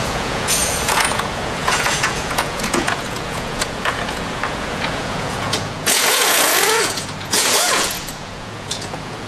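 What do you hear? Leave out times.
Hand tools working on an engine: scattered clicks, knocks and ratchet clicking as bolts and parts come off.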